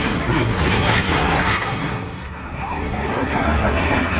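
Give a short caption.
Lockheed T-33 Shooting Star's single turbojet roaring past overhead.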